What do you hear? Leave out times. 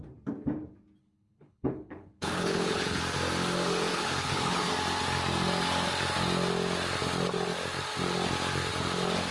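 A few knocks.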